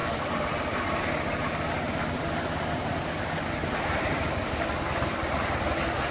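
Steady running noise of a vehicle driving slowly on a dirt road: a low engine hum under an even rumble of tyres and wind.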